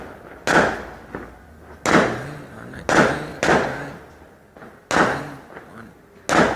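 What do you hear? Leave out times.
Fireworks bursting in the sky.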